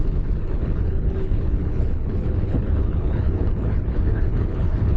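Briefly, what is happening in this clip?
Tatra T4YU tram running along the track, heard from inside the car: a steady, loud rumble with no breaks.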